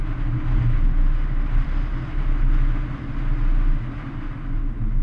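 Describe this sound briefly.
Mercedes-AMG A45 on the move, dominated by loud wind noise and road rumble from a very rough road surface, with the engine barely audible underneath.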